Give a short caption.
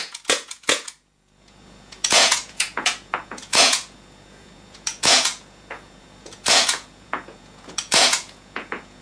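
HFC C96 non-blowback airsoft pistol firing sharp gas shots with no slide action. A few shots come first.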